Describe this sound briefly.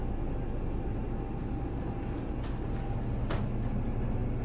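The motor yacht's twin diesel engines idling steadily, with the bow thruster running to push the bow to the right.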